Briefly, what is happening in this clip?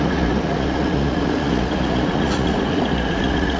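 Passenger train moving along the platform, running steadily.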